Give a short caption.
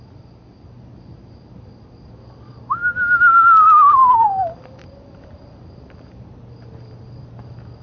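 Whistled imitation of eastern screech owl calls.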